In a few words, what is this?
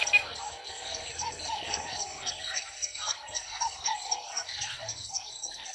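frog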